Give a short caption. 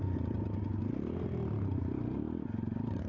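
Small four-stroke single-cylinder pit bike engine, heard from on board, revving up and down continuously as the rider works the throttle and shifts along a bumpy dirt trail.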